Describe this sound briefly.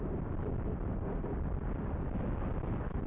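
Wind buffeting the microphone of a camera on a moving bicycle: a loud, steady rushing noise with no breaks.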